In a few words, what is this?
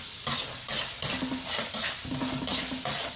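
stirring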